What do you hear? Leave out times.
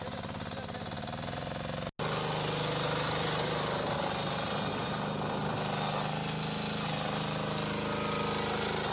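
Engine of a small ride-on utility machine running steadily under way.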